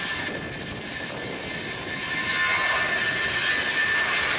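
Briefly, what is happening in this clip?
Airbus A320-family airliner's twin jet engines spooling up to takeoff thrust.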